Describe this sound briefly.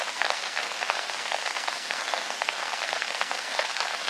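Steady rain falling.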